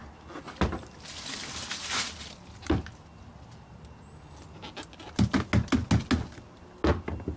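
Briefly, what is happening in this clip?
A black plastic pool basket is knocked against the rim of a plastic wheelie bin to shake out leaf debris: scattered knocks.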